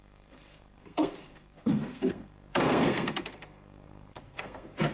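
A door being opened and shut: a few sharp knocks and thuds, with the loudest, a rattling bang, just under three seconds in.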